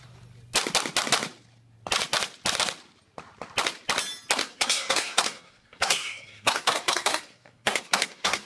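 Handgun fired rapidly in quick strings of two to four shots with short pauses between groups; the first shot comes about half a second in, on the draw after the start beep. Steel plate targets ring from hits.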